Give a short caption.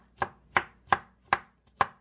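Knife chopping vegetables on a wooden cutting board, slicing Korean zucchini into thin strips.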